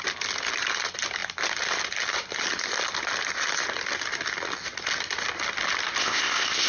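Brown paper bag being unfolded and opened by hand: continuous crinkling and rustling of stiff paper with many sharp crackles, the loudest about two seconds in.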